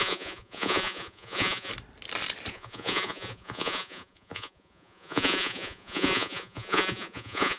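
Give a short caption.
Thick slime being pressed and kneaded by hand, its trapped air pockets popping in rapid runs of sharp crackles and clicks, with short pauses between the runs.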